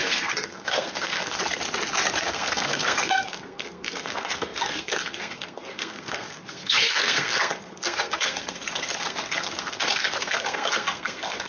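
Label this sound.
balloon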